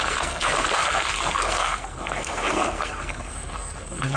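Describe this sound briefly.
Shallow muddy water splashing and sloshing as a person gropes in the mud by hand and wades through it, in irregular bursts.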